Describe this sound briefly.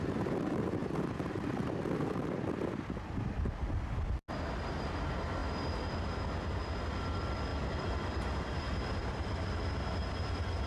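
Norfolk Southern freight train rolling past with a steady low rumble.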